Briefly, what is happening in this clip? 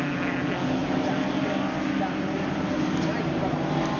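Several BMW 3 Series race cars passing in a close pack, engines revving up and down through the corner and accelerating away.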